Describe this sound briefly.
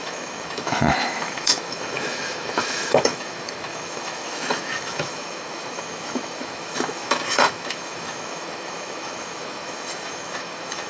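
A few sharp clicks and taps, with brief handling rustle, as a soldering iron and wires are worked against the plastic trigger switch and housing of a cordless drill.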